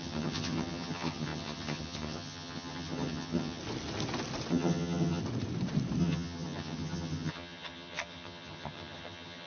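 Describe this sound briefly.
Thunderstorm ambience: steady rain with a low rumble beneath it, and a few short bird chirps.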